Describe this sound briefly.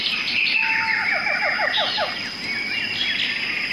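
Jungle nature ambience: many birds chirping and trilling over a steady high-pitched hum.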